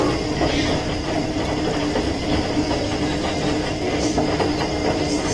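Clear plastic fork scraping and clicking against a plastic takeaway container as noodles are pushed out onto a plate, with a sharper click just after the start. A steady hum runs underneath.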